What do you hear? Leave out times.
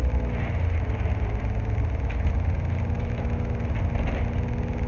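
Double-decker bus's diesel engine and drivetrain running, heard from inside the upper deck.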